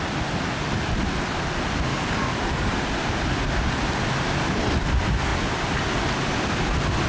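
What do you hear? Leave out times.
Steady rush of a fast mountain stream, with wind buffeting the microphone.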